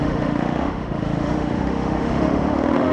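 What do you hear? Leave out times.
Dirt bike engine running hard under a rider on a motocross track, its pitch sweeping up several times as it revs out between gear changes.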